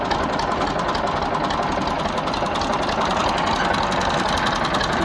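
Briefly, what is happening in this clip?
Massey Ferguson 240 tractor's three-cylinder diesel engine running steadily, turning the long drive shaft to a tubewell pump.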